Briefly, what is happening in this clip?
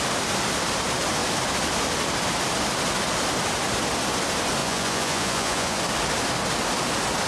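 The Lower Falls of Glen Nevis.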